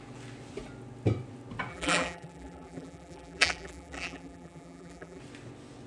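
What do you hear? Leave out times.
Kitchen utensils and dishes being handled: about seven short clinks and clunks spread out over a quiet background.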